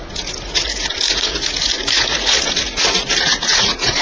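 Baseball card pack wrapper crinkling and tearing as a pack is opened by hand. The crackling rustle grows busy and loud from about a second in.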